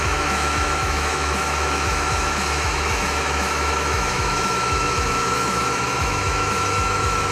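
Case IH AF8120 combine's diesel engine running as the tracked combine moves slowly, a low rumble with a steady high whine over it.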